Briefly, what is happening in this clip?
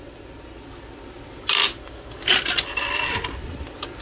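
Rubber mallet tapping a bent aluminium boat rudder against a plastic cutting-board block.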